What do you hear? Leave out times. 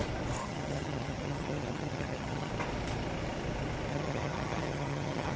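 Steady low rumble of an idling engine.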